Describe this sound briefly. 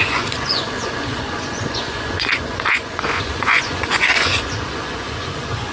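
A metal spoon scraping chili paste out of a stone mortar and tapping it off into a ceramic bowl: a string of short scrapes and clinks, in irregular clusters.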